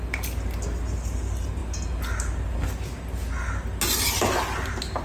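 Rice and water cooking in a large aluminium pot on a gas stove on high flame, with light clinks of metal against the pot. A louder metal clatter comes a little past the middle, then a steel ladle stirs through the rice.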